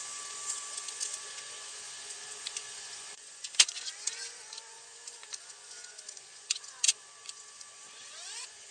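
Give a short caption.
Scattered clicks and knocks of hand tools and metal parts while an outboard motor's housing bolts are worked loose and the motor is shifted on the bench.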